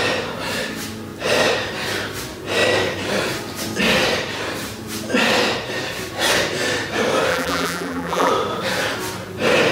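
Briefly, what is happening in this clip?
A man breathing hard with the effort of kettlebell swings.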